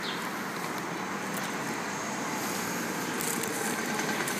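Steady outdoor background noise, with a few light ticks near the end.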